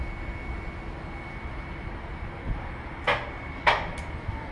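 Low rumble with a faint steady hum, then, in the last couple of seconds, three sharp metallic clicks of harness hardware being handled.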